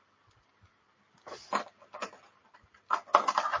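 Plastic bag around model-kit sprues crinkling as it is handled: a few crinkles about one and a half seconds in, then a busier run of crinkling near the end.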